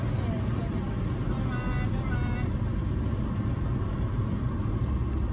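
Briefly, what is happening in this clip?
A car's V6 engine pulls hard under full throttle, heard from inside the cabin over heavy road and tyre rumble. It climbs in pitch and loudness.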